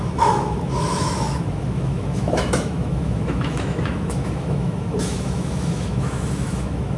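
Plate-loaded dumbbells being lowered onto a flat bench and pressed: a few short metallic clicks and knocks from the dumbbells, with heavy breathing through the set over a steady low hum.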